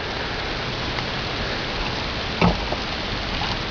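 Steady hiss of background noise, with one short light knock about two and a half seconds in.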